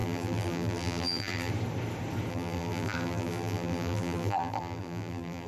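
Steady low background hum with a few light clinks and knocks from a stainless steel milk pitcher and cup being handled after a latte-art pour; the loudest, a quick double knock, comes about four seconds in.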